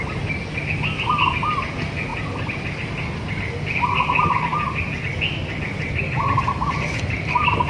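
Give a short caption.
Birds chirping.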